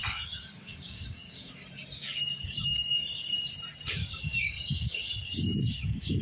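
Background birdsong: scattered short chirps over a steady high tone, with a few brief low sounds near the end.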